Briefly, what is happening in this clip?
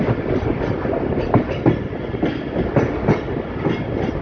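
Passenger train running along the track, with a steady rumble and the clickety-clack of wheels over rail joints.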